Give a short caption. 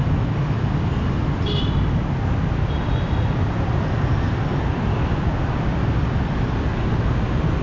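Steady city street traffic.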